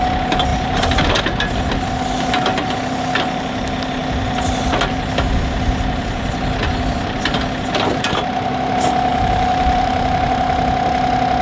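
John Deere 2038R compact tractor's diesel engine running with a steady hum while its backhoe bucket claws at stump roots, with scattered sharp clicks and knocks from the bucket and linkage. A steady whine gets louder in the last few seconds.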